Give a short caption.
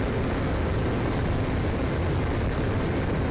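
RC airplane's motor and propeller running steadily in flight, heard from a camera on board the plane, with heavy wind rush over the microphone.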